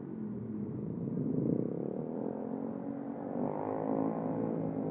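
Several motorcycle engines fitted with aftermarket racing exhausts running close by in slow traffic, their pitch rising as they rev up about one and a half seconds in and again about three and a half seconds in.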